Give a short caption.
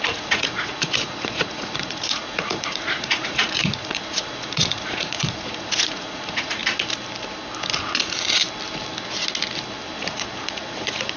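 Shetland Sheepdog gnawing a large rawhide chew.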